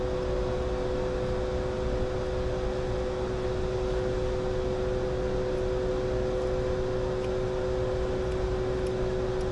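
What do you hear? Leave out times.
A steady mechanical hum with two held tones over a low rumble.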